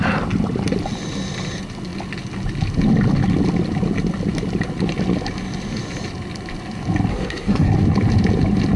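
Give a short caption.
Scuba diver breathing through a regulator underwater.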